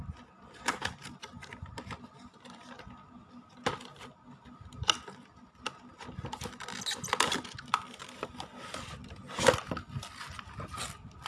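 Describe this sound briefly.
Unboxing handling noise from clear plastic packaging and a cardboard box. Plastic rustles and crinkles with irregular sharp clicks and crackles, a few of them louder.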